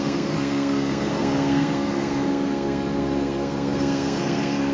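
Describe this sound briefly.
The diesel engine of an AL20DX compact loader running steadily, heard from its seat. A faint chainsaw cutting at the base of the tree may lie underneath it.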